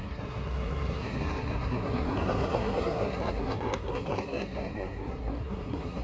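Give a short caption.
Freight cars of a long mixed train, tank cars and covered hoppers, rolling past close by.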